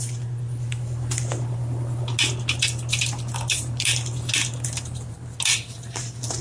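Emerson 77648-AL electric fan running: its motor gives a faint, steady low hum, with a few irregular light ticks in the middle.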